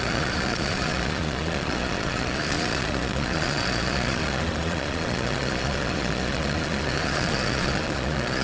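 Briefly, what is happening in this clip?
Heavy diesel truck engine running steadily.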